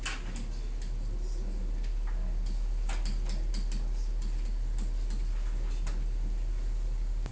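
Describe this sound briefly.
Interactive-whiteboard pen tapping and clicking against the board in an irregular run of sharp ticks as writing strokes are made.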